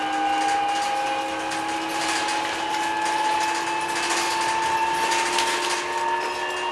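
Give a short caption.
Inside a BYD K9M battery-electric bus on the move: the electric drive's whine rises slowly and steadily in pitch as the bus gains speed, with scattered rattles and knocks from the body and the road.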